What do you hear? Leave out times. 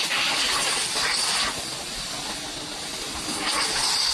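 A high-pressure car-wash spray gun hissing in long bursts with short breaks as it is played over the car's glass and bodywork.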